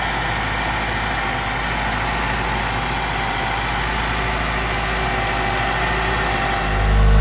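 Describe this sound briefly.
Jeep Wrangler 4xe's 2.0-litre turbocharged four-cylinder idling on a cold start with its stock intake. It is heard first at the engine bay.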